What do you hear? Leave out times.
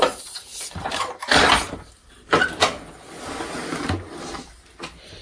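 Irregular knocks, clunks and rustles as a Eureka Bravo upright vacuum is handled and tipped back on carpet.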